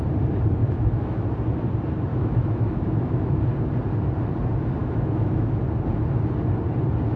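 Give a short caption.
Steady road, tyre and engine noise heard inside a car's cabin cruising at motorway speed: an even low drone.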